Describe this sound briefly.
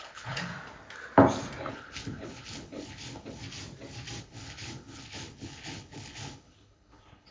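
Spices ground by hand on a stone slab.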